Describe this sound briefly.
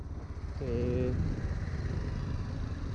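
Suzuki GD 110S motorcycle's single-cylinder four-stroke engine running steadily under way, heard from the rider's seat.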